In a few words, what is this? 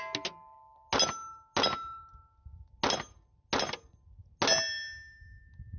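pistol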